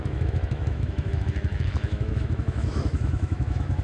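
Pit bike's small single-cylinder engine running steadily at low revs close by, a fast, even putter.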